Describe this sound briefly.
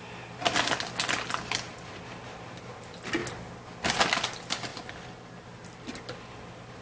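Irregular metallic clinks and rattles from canning pots sitting on top of a running washing machine, over a steady low hum.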